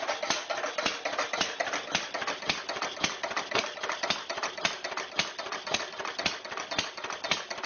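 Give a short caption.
Clunky old engine idling, with a rapid, even clatter of knocks running steadily through it.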